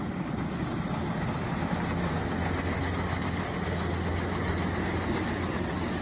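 Kubota DC-93 rice combine harvester's diesel engine and threshing machinery running steadily under load as it cuts rice. It has a low drone that grows louder about halfway through as the machine comes close.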